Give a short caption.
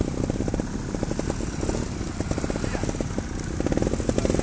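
Trials motorcycle engines running and blipping at low revs as the riders move off together, picked up by a camera mounted on one of the bikes.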